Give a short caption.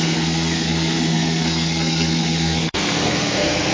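Steady mechanical hum of milking-parlor machinery running.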